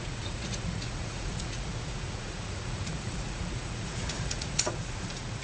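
A few light clicks over a steady low hum as a lathe chuck turns a brass cap onto a steel bolt held in a wrench, threading the cap on. Most of the clicks come in the second half.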